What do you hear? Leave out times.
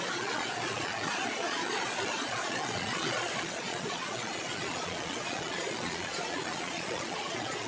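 Steady rushing of a shallow, rocky river, an even noise without breaks.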